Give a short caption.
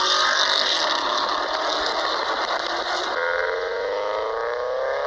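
Recorded car engine and exhaust sounds played through a smartphone's small speaker, thin with no bass. One engine clip runs.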